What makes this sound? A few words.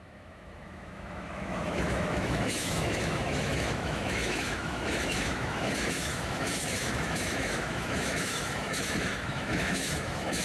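freight train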